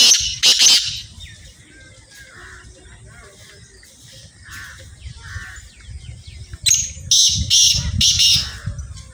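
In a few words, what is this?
francolin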